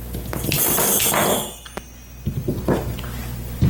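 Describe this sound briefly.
Bolt cutters snipping sinuous zig-zag steel spring wire to length.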